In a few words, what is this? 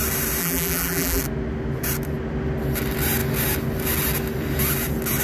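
electric arc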